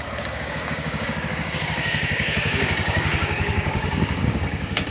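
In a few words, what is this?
motorcycle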